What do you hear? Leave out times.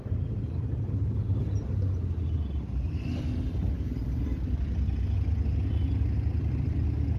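Auto-rickshaw engine running with a steady low drone, heard from the passenger seat of the open three-wheeler cabin.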